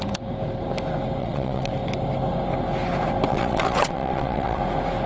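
Steady running hum of an electric commuter train heard from inside the carriage, with a constant high-pitched tone over it and a few faint clicks.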